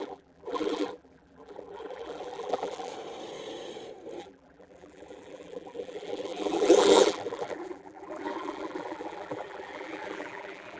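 Kyosho Blizzard SR radio-controlled snowcat's electric drive whirring in stop-start bursts as it climbs and pushes snow with its blade, with one louder, rising surge of throttle about two-thirds of the way through.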